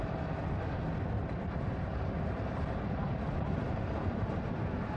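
Steady wind rush on the microphone of a moving motorcycle, with a Yamaha MT-15's 155 cc single-cylinder engine running underneath at an even pace.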